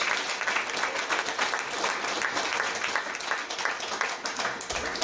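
Audience applauding: a crowd of hands clapping steadily and densely.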